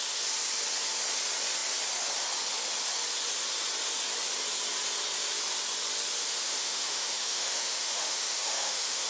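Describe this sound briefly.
Kärcher K2 Compact electric pressure washer spraying a jet of water onto a car: a steady, even hiss with the pump motor's faint hum underneath.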